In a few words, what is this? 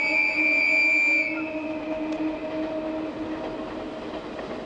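train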